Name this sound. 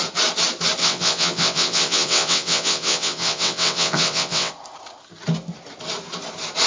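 sanding block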